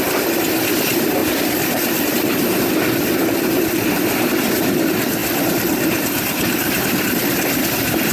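Intercity passenger train running fast, heard from aboard: a steady, loud noise of wheels on the rails.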